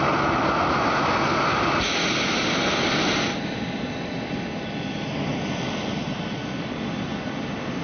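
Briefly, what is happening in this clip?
Boeing 737-800's CFM56 turbofan jet engines running.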